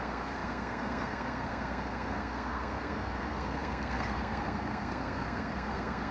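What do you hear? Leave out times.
JCB Fastrac 4220 tractor's six-cylinder diesel engine running steadily under load while pulling a reversible plough through the soil.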